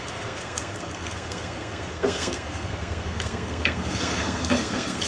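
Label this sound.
sizzling oil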